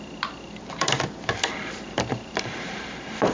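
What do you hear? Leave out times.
Scattered small clicks, taps and crinkles of a clear plastic blister pack being pressed and held down by hand onto its cardboard backing while the glue sets.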